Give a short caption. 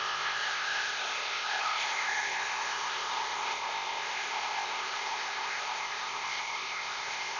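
John Frieda Salon Style 1.5-inch hot air brush running steadily: an even rush of blown air with a constant motor whine.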